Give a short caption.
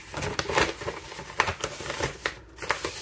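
Printed paper sheets rustling as they are picked up and handled, in a run of short crackles and snaps.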